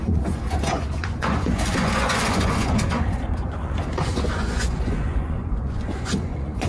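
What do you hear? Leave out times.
Scattered light knocks and clicks as PVC drain pipe and fittings are handled and set in place.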